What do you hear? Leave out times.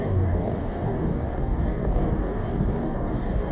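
In-cabin road noise of a 2020 Toyota Corolla driving on a wet road.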